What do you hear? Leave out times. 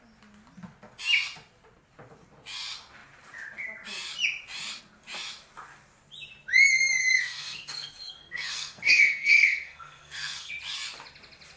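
Black-capped lory calling: a long string of short, loud squawks and whistled notes.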